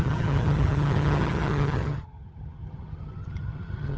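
Loud road traffic noise on a busy street, cutting off suddenly about two seconds in. It gives way to a quieter street background with a faint thin whine.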